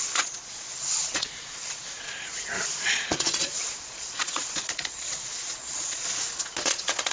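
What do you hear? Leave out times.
Irregular knocks and clinks as an old Optimus 415 paraffin blowtorch and its small metal parts are handled and set down on a metal sheet on a workbench, with a cloth rustling around it.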